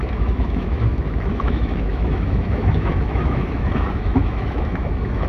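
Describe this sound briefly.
Waterside harbour ambience.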